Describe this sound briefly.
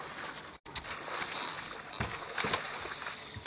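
A hooked bass splashing at the surface as it is reeled in to the boat, with scattered knocks and clicks. A short falling voice-like cry opens it.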